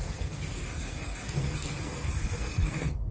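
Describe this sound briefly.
Aerosol spray-paint can spraying in a steady hiss, broken into repeated bursts by short pauses.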